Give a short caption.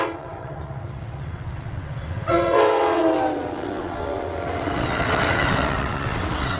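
Diesel-hauled passenger train passing: a short blast of a multi-chime locomotive horn.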